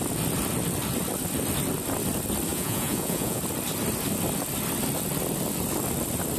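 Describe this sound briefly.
Motorcycle riding at a steady speed: engine running under a steady rush of wind over the microphone.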